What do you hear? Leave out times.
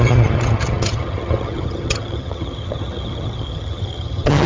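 Aerial firework shells bursting: the first boom has just gone off and rolls away slowly, a few sharp cracks follow.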